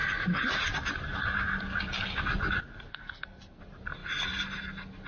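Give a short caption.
Sunflower seeds rattling and scraping against the stone slab as chipmunks scrabble through the seed pile, in irregular clicking bursts.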